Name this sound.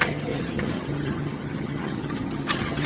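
printer handling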